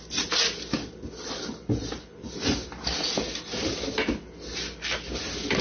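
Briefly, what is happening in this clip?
A sponge wiping and rubbing across the bottom of a kitchen drawer in irregular strokes, with a couple of sharper knocks along the way.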